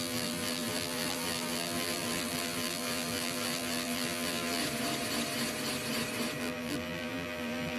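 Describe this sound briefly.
Motorized boring bar reboring a motorcycle's aluminium crankcase cylinder opening: the motor runs with a steady hum while the cutter shaves metal with a continuous hiss.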